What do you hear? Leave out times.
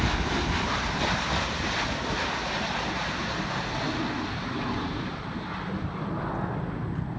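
Airbus A350-1000's twin jet engines at takeoff thrust as the airliner lifts off and climbs away.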